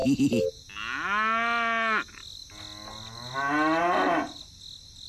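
A cow mooing twice: a long low moo that falls and then holds steady about half a second in, then a second moo that rises in pitch about two and a half seconds in. A short jumbled burst of sound comes just before it, at the very start.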